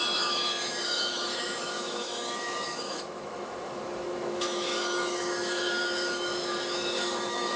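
Grizzly G0513X 17-inch bandsaw cutting pine boards in two passes of about three seconds each, with a short lull between them. Under both passes the saw and the dust collector hum steadily.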